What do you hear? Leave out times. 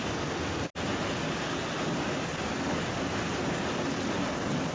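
Heavy rain pouring steadily onto grass and trees as a dense, even hiss.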